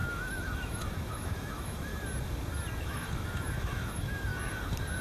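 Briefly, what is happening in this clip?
A flock of birds calling, many short wavering calls overlapping one after another over a steady low rumble.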